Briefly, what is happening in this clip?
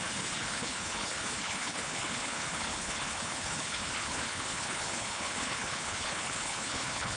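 Many fountain jets falling onto a shallow paved basin, a steady, even rush of splashing water.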